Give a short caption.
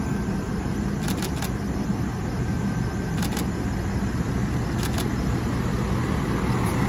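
Cars and a police cruiser driving slowly past one after another, their engine and tyre noise over a steady low rumble.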